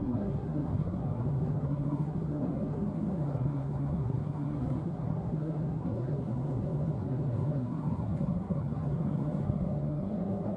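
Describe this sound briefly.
MAN D2066 320 hp diesel engine of a MAN ND323F bus, heard from inside the cabin, running while the bus drives.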